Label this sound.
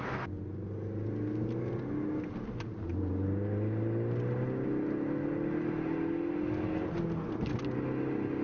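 car engine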